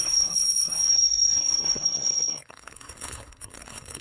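A loud, steady high-pitched tone that cuts off suddenly about two and a half seconds in, leaving faint background noise.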